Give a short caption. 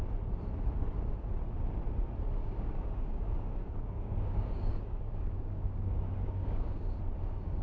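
Motorcycle riding at steady road speed, heard from on the bike: the engine running evenly under a constant rush of wind and tyre noise, with no change in revs.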